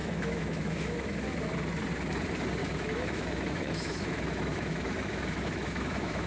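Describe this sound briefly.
Small engine idling, a low steady drone without change in speed.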